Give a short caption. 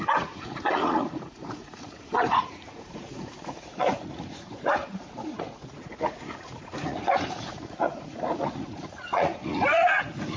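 A pack of dogs squabbling while they eat.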